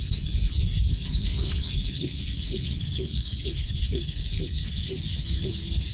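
Steady, rapidly pulsing high-pitched insect trill, with a run of short, low, falling calls about twice a second through the middle, over a low rumble of wind on the microphone.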